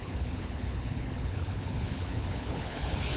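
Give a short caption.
City traffic on a wet street: a steady low rumble.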